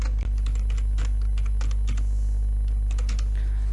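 Typing on a computer keyboard: a run of irregular keystroke clicks, over a steady low electrical hum.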